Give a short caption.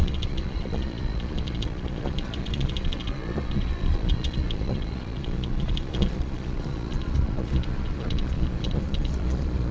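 Inside a moving car on a rain-soaked road: the steady low rumble of engine and tyres on the wet surface, with stretches of fine rapid ticking and a few single clicks.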